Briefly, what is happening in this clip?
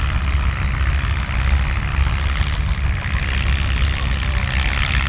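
Pulling tractor's engine running hard under load as it drags the weight-transfer sled down the track: a loud, steady, heavy rumble.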